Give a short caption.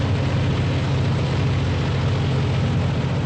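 Fishing boat under way at speed: a steady engine drone with the rush of water from its wake.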